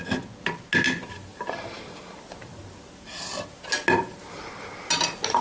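A steel square handled against a wooden board on a workbench: a handful of sharp metallic clicks and taps, with faint scraping between them.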